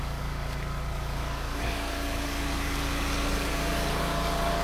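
Small gas engine of an Eastonmade Ultra hydraulic log splitter running steadily.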